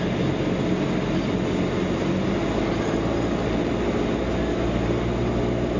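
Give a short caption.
Steady drone of a Cessna 172's piston engine and propeller heard from inside the cabin, over airflow noise. The engine note shifts a few times.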